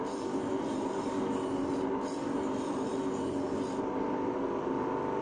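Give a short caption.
Small electric grinder running with a steady hum while an electric planer knife is pressed against its grinding wheel to sharpen the edge.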